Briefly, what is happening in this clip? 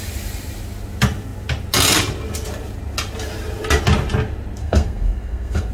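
Handling sounds of baking paper and shortbread: parchment rustling and crinkling under hands and a tray, with stretches of low rumble that start and stop abruptly.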